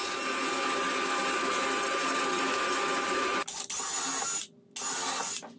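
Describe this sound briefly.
Sliding table saw running with a steady whine as a panel is fed through it.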